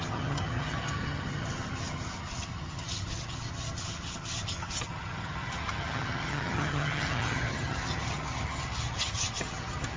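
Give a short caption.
A knife scraping the scales off a large fish, a continuous rasping with many short sharp clicks, over a constant low hum.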